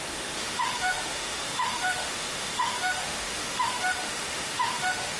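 Recorded bird chirps played by an iPhone birdhouse alarm-clock app: a short two-note chirp repeated six times, about once a second, starting about half a second in.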